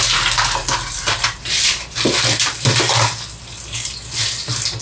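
A fork stirring a thick, wet zucchini fritter batter in a plastic bowl: faint, irregular wet squelching and scraping strokes.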